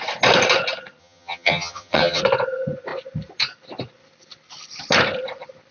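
Scattered knocks and clatters from kittens playing with toys on the floor. The loudest comes about four and a half seconds in, and the strongest knocks are followed by a short ringing tone.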